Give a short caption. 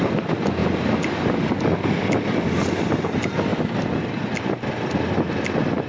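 Riding a motorcycle: steady wind buffeting the microphone over the engine and road noise.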